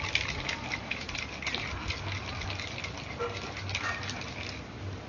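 Ice cubes and liquid rattling and sloshing inside a glass capped with a steel tumbler as it is shaken hard by hand, a quick irregular clatter that dies away near the end.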